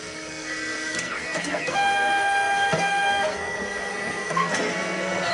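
Lulzbot TAZ4 3D printer's stepper motors whining as the print head travels into place to start a print. It is a set of steady tones that jump to new pitches with each move, louder from about one and a half seconds in.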